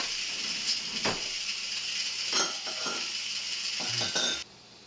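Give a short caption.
Instant Pot pressure cooker venting steam on quick release: a loud, steady hiss from the release valve, with a few clinks of cups and a ladle.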